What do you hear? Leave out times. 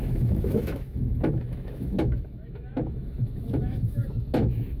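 Off-road vehicle's engine running at low revs while crawling over rocks, with scattered knocks in the later part.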